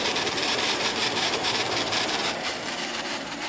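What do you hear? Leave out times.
1971 McGraw Edison Thomas Edison 6000 BTU window air conditioner running on cool, its fan blowing air and compressor running steadily.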